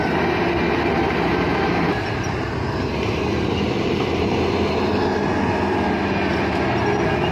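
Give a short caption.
Bulldozer at work: the steel crawler tracks squeal in high, wavering tones over a steady machine rumble.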